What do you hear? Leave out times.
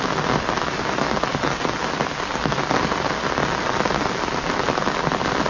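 Heavy rain falling steadily, a dense patter of drops.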